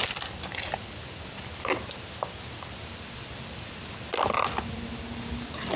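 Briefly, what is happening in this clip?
Small metal objects clinking and tapping.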